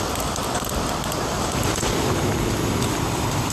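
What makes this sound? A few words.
knocks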